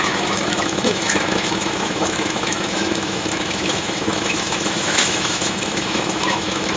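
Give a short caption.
Paya broth simmering in a clay pot on low flame.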